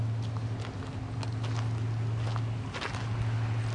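Irregular footsteps on a gravel path, a scattering of soft crunches and scuffs, over a steady low hum.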